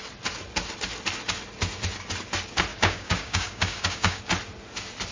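Paper towel patting whole snapper dry on a plastic cutting board: an uneven run of soft pats and taps, several a second, heaviest in the middle.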